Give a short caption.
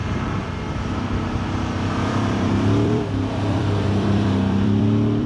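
Mercedes-Benz G63 AMG 6x6's twin-turbo V8 engine driving the six-wheeled truck through soft beach sand.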